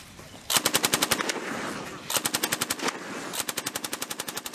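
M240B 7.62 mm medium machine gun firing three short bursts of rapid automatic fire, about ten shots to the second, each burst under about a second long.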